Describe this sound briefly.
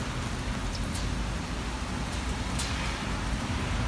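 Heavy rain falling steadily.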